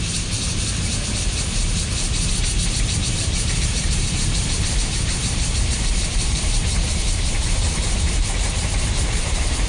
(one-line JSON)
{"title": "Fugang, Yangmei City, Taoyuan County - Hot noon", "date": "2013-08-14 13:22:00", "description": "In a disused factory, Cicadas., Train traveling through, Distant thunder hit, Sony PCM D50 + Soundman OKM II", "latitude": "24.93", "longitude": "121.08", "altitude": "115", "timezone": "Asia/Taipei"}